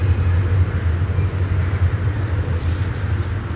winter night in front of Marienkirche, Aporee workshop
radio aporee sound tracks workshop GPS positioning walk part 7, front of Marienkirche